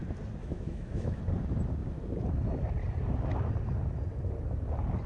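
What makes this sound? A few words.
wind noise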